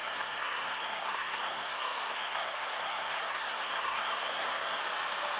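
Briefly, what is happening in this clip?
Dump truck's diesel engine running.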